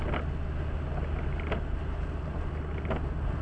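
Car interior while driving on a wet road: a steady low engine and tyre hum, with a brief sweep of the windscreen wipers about every second and a half.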